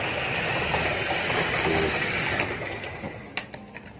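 Clockwork motor of an overturned plastic toy dump truck whirring with a steady hiss, then winding down and stopping a little past halfway; one small click follows.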